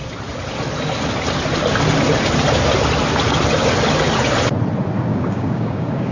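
A shallow rocky stream trickling and flowing. About four and a half seconds in it cuts off abruptly, giving way to a duller, steadier outdoor noise.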